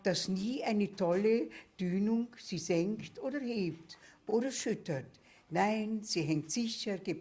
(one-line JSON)
{"title": "graz i. - rosi mild spricht joachim ringelnatz", "date": "2009-11-26 23:05:00", "description": "rosi mild spricht joachim ringelnatz", "latitude": "47.07", "longitude": "15.44", "altitude": "361", "timezone": "Europe/Vienna"}